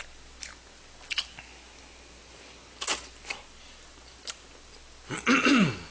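A person chewing mouthfuls of chewy tteokbokki rice cakes, with scattered small wet mouth clicks. About five and a half seconds in comes a brief hum that falls in pitch.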